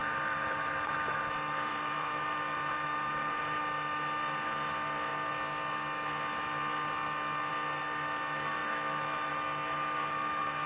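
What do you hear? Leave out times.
Outrigger boat's engine running at steady speed under way, a constant drone of several fixed tones.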